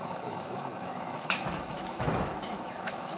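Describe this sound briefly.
Small songbird calling.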